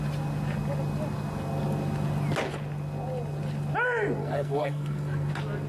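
A baseball pitch caught with a single sharp pop about halfway through, followed a second and a half later by loud, drawn-out shouted calls from a player or the crowd and a few shorter shouts. A steady low hum runs underneath.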